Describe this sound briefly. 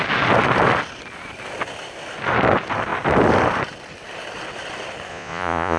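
Rushing noise of downhill skiing: skis hissing and scraping over packed snow, mixed with wind on the microphone.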